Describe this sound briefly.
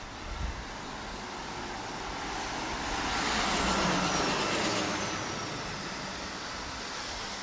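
Road traffic: cars passing on the street beside the sidewalk.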